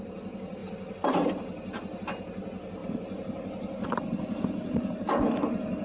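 A motor vehicle's engine running steadily, with a few sudden knocks and rustles of a hand-held phone being moved, the loudest about a second in and near the end.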